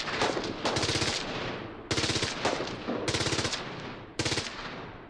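AR-pattern rifle firing on full automatic: about five short bursts of rapid shots, each trailing off in an echo.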